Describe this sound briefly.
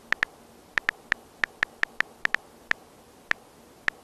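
Key-press clicks of a phone's on-screen keyboard during typing: a short click for each tap, coming in quick irregular runs broken by brief pauses.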